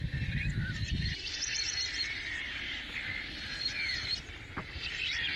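Bird-like chirps and fast trills that waver and bend in pitch, layered over one another, over a low rumble that stops about a second in.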